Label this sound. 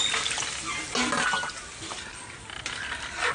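water pouring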